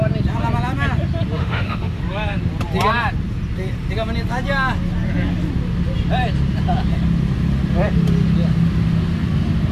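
Indistinct voices talking in the background over a steady, low mechanical rumble like an engine running nearby.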